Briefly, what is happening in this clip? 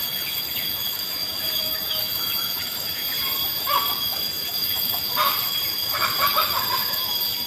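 Steady, high-pitched drone of insects at two pitches.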